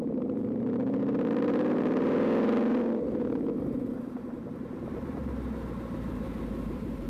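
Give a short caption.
2013 Mustang GT's 5.0-litre V8 through a Borla S-Type axle-back exhaust, heard at the tailpipe while driving.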